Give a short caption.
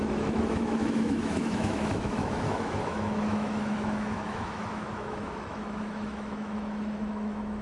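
Double-deck electric passenger train passing close and pulling away, its rolling noise fading as it goes, with a steady low hum underneath.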